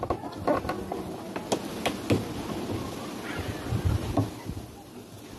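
Irregular clicks and knocks of hands working a rubber drive belt onto the plastic transmission pulley of a top-loading washing machine, with the loudest knock about four seconds in.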